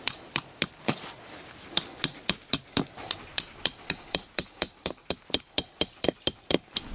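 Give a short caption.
Tent stakes being hammered into the ground.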